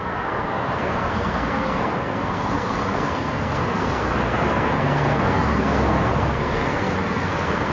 Chengguang Rd., Chenggong Township - Traffic, rain, Thunder
Traffic Sound, The sound of rain, Thunder
Zoom H2n MS+XY